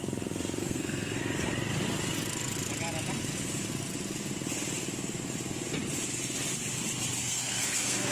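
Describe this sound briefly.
Two men in conversation, talking back and forth over a steady background noise.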